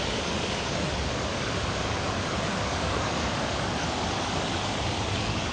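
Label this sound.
waterfall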